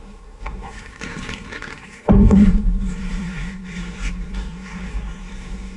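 A stainless steel vessel set down on the table with a sharp metallic clank about two seconds in, leaving a low ring that slowly fades; light knocks and handling of dishes before it.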